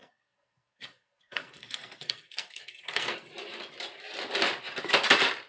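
Laptop parts being handled: the plastic palmrest and a loose metal keyboard plate clatter and rattle in a run of small knocks, starting about one and a half seconds in and loudest near the end.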